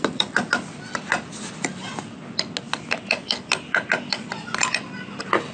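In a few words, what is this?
hot metal in soil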